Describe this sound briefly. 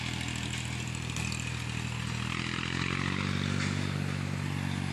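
An engine running at a low idle, its pitch stepping up or down a few times, with occasional sharp clicks.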